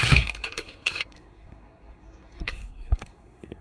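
Thin plastic bag crinkling loudly as it is opened, for about the first second. Then a few light clicks and one sharper knock in the second half as hard plastic toy parts are handled and set down.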